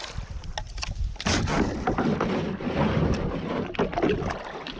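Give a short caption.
Double-bladed kayak paddle dipping and splashing in uneven strokes as a sea kayak moves through calm, shallow water, with low wind rumble on the microphone at times.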